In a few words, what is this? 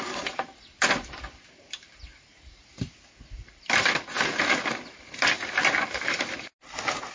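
wood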